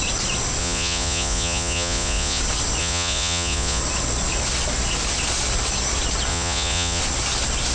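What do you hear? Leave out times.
Outdoor farm ambience: a steady high drone under many short, high chirps from small birds.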